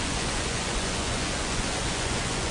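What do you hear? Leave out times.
Steady, even hiss of pink noise with no change in level or pitch: the masking noise of a subliminal affirmation recording.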